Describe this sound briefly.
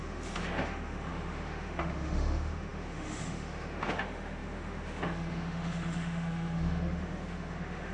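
Backhoe's diesel engine running steadily as the operator works the hydraulic arm.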